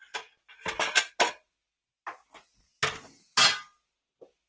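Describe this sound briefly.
Metal cookware being handled and set down: a series of separate clinks and clanks of a pan and a metal plate.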